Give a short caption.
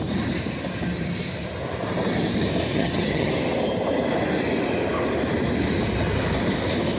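Freight train tank cars and covered hoppers rolling past close by, their wheels clattering over the rails.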